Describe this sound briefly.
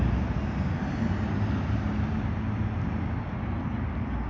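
Road traffic noise.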